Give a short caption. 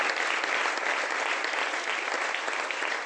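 Audience applauding with scattered cheers.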